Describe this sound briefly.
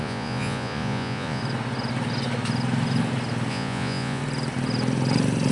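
Car engines idling at a level crossing.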